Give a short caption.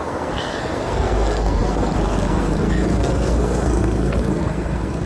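Road traffic heard from a moving bicycle: a steady rush of road noise.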